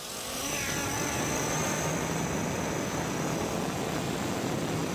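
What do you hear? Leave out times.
Multirotor camera drone's electric motors and propellers: near silence.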